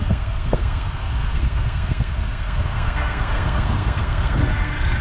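Wind rushing over the microphone of a moving bicycle ride, a steady low rumble, with faint high-pitched calls joining about three seconds in.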